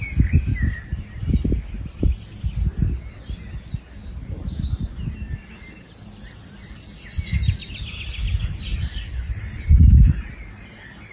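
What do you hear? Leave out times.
Songbirds chirping and singing off and on, over irregular low rumbles of wind buffeting the microphone, strongest in a few gusts.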